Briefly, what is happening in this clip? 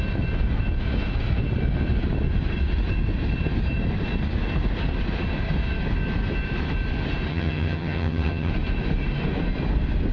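Freight train of open-top hopper cars rolling past at a grade crossing: a steady rumble and clatter of steel wheels on rail, with a high tone held steady above it.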